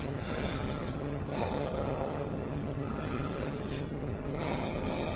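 A person breathing heavily and gasping: four or so short, faint breaths over a steady low hum.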